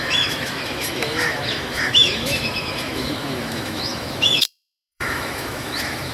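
Small birds chirping in short, scattered calls. About four and a half seconds in, a sharp click and the sound cuts out completely for half a second before the chirping resumes.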